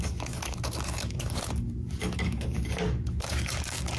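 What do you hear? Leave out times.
Plastic blind-bag packet crinkling as it is cut with safety scissors and pulled open by hand.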